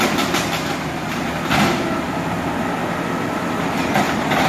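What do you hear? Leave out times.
Refuse truck working at a distance: a steady engine hum, a whine that comes and goes, and irregular clanks and bangs throughout.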